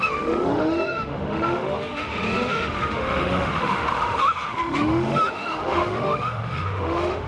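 Cars spinning donuts: engines revving up and down over and over while the rear tyres squeal and skid without a break.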